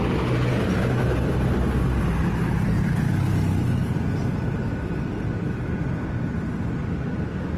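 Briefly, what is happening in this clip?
Street traffic with car engines running in a steady low rumble.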